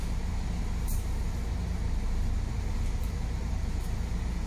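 Double-decker bus engine idling while the bus waits at a light, heard from inside the cabin as a steady low rumble.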